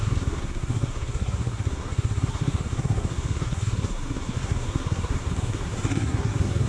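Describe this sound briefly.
KTM Duke 390's single-cylinder engine running steadily while the bike is ridden, heard from on the bike, with wind and road noise on the microphone.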